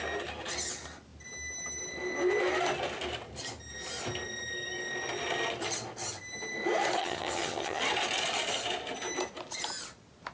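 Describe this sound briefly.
Traxxas Rustler 2WD RC truck's Titan 12-turn brushed electric motor and uncovered spur gears whining in repeated short bursts of throttle as it drives over carpet, with a steady high-pitched tone during each burst.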